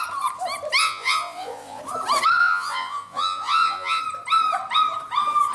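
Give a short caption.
Three-week-old puppies squealing and whimpering.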